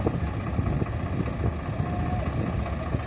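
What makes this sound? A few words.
tractor engine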